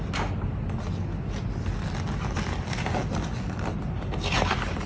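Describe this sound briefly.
Glossy paper catalogue pages rustling as they are turned and handled, in a series of irregular swishes.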